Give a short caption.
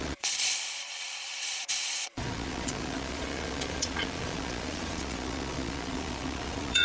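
Hot gold bead quenched in a glass jar of water.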